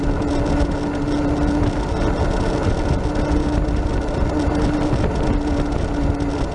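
Road noise from a Max II 6x6 amphibious ATV being flat-towed on pavement: a continuous rumble of its tyres and running gear, with wind buffeting the microphone. A steady hum drops in and out.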